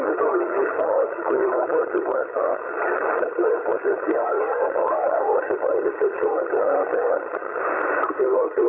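Another station's voice coming through a 27 MHz CB transceiver in upper sideband (SSB): continuous, narrow, band-limited speech with a faint steady hum underneath. The clarifier is being trimmed as it plays, to bring the sideband voice back to a natural pitch.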